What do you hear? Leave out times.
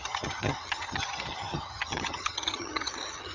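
Aerosol spray-paint can spraying with a faint steady hiss, along with many small irregular clicks and a few soft low thumps.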